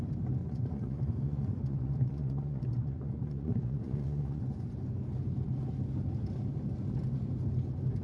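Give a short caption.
Car driving on a gravel road, heard from inside the cabin: a steady low rumble of engine and road noise from the tyres rolling over gravel.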